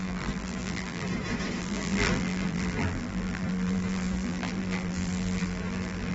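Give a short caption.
Pages of a hardcover photo book turned by hand.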